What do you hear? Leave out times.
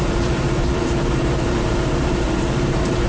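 Steady low hum and rumble of room noise, with a few faint clicks.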